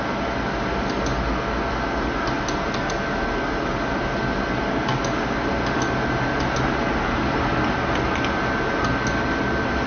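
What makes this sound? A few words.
computer mouse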